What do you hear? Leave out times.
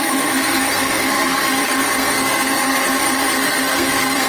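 Electric stand mixer running steadily at high speed, beating the bath bomb mixture; an even motor whine that holds one pitch throughout.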